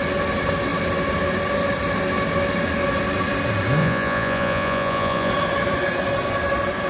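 Hot-air seam taping machine running: a steady airy hiss from its hot-air and vacuum system, with a constant whine of several tones.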